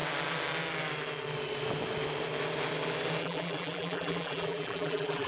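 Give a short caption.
Electric motors and propellers of a multirotor octocopter heard from on board: a steady whine and buzz of several tones over propeller wash.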